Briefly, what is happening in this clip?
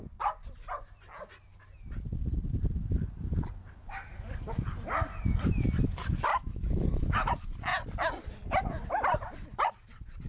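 Several Shetland sheepdogs barking nonstop, many short barks overlapping one another in a steady barrage.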